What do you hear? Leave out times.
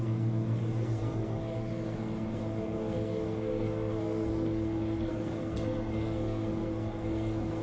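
Steady machine hum with a few constant low tones.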